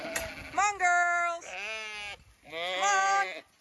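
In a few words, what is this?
sheep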